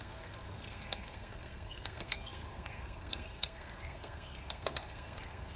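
Mountain bike rear wheel turning slowly under pedaling, with a sharp click roughly once a second, sometimes doubled, once per wheel revolution. The owner traces the click to the disc brake rotor, knocked out of true, striking a clip at the brake caliper as it comes around.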